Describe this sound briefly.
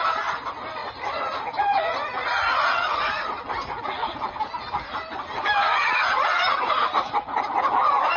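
A flock of chickens, roosters among them, clucking and calling in complaint.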